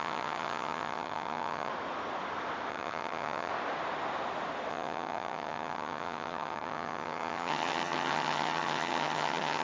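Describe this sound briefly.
Fire engine running steadily with a constant high whine.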